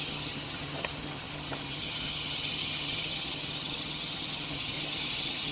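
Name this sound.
ambient noise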